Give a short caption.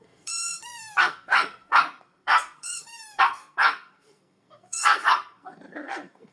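Border terrier puppy barking in rapid runs of high-pitched yaps at a rubber squeaky toy.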